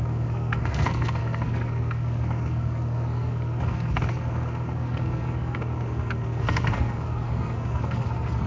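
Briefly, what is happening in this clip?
1995 Toyota T100 pickup, heard from inside the cab, pulling away from a stop in Drive.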